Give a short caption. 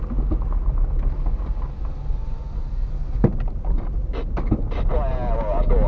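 Low, steady rumble of a car's engine and tyres moving slowly over rough unpaved ground, heard from inside the cabin.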